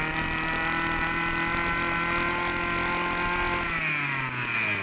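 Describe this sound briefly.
Kioritz two-stroke brush-cutter engine running on test.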